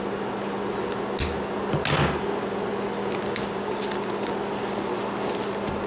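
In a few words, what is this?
scissors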